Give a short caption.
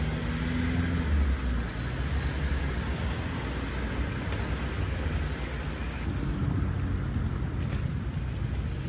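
Road traffic at a city intersection: a steady low rumble of passing cars.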